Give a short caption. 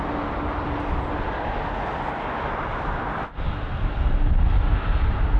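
Jet engines of a taxiing Boeing 747 freighter running at low power, a steady rushing roar with a faint whine.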